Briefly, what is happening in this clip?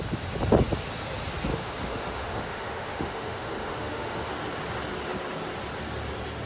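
JR Central KiHa 75 diesel railcar pulling into the platform.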